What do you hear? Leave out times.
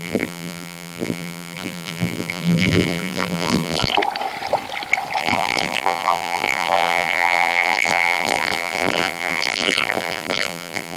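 Underwater sound of scuba divers breathing.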